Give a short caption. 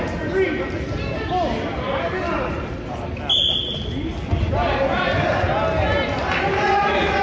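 Voices calling out across a gym during a wrestling bout.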